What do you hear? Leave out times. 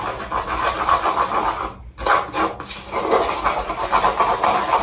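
Hair bleach powder and developer being stirred and scraped around a mixing bowl.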